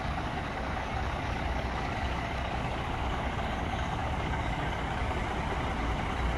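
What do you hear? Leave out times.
Diesel intercity coach engines idling close by, a steady low rumble.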